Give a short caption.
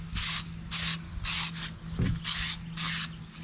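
Aerosol spray-paint can hissing in a series of short bursts, about seven, as paint is dusted onto the edge of a sheet-metal car panel.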